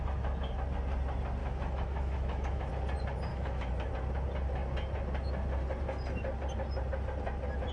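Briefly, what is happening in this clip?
Shantui DH17-C2 crawler bulldozer working: its diesel engine runs steadily under load with the rapid clatter of its steel tracks.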